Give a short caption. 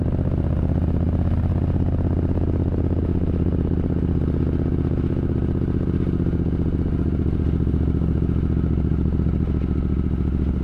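Triumph Speed Twin 1200's parallel-twin engine running under way.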